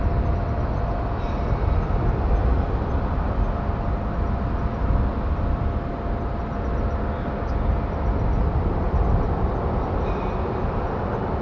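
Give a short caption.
Steady outdoor background rumble with a constant thin hum and a few faint ticks, typical of distant machinery and traffic around a shipyard.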